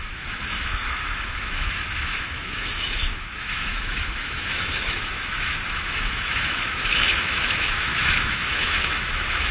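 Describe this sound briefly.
Skis hissing and scraping over groomed snow.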